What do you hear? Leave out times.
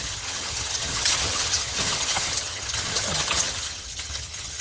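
Dry leaves and twigs rustling and crackling.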